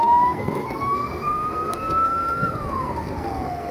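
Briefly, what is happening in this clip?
A siren wailing.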